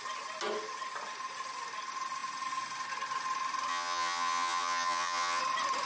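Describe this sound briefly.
Air-powered spray gun blasting cleaning fluid onto a hydraulic pump's cast housing.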